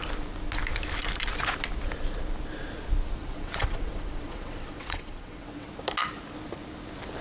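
Gear being handled: a hunting backpack hoisted on and a muzzleloader rifle taken up, giving rustling and a quick run of clicks in the first two seconds, then single clicks, the sharpest about six seconds in.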